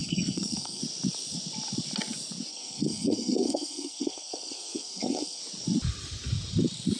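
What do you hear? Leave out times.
Steady high-pitched drone of insects such as crickets, with scattered sharp clicks and low thumps and rustles.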